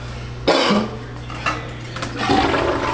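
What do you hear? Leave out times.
Toilet flushing in a small bathroom, among several short sharp noises, over a steady low hum.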